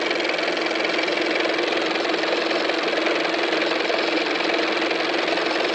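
Steady, even mechanical running noise with a constant hum underneath, with no change in level.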